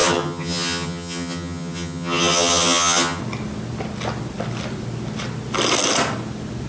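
A man breathing out audibly three times, about three seconds apart, each a short rushing breath, as he tastes a red wine.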